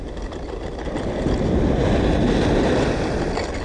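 Ocean surf washing in around the legs, a wave's rush swelling to its loudest about two seconds in and easing off, with wind buffeting the microphone. A light click near the end.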